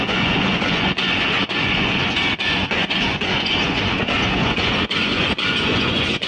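Passenger train coaches rolling past close by: a steady rumble and hiss of steel wheels on rail, cut by repeated sharp clicks as the wheels cross rail joints.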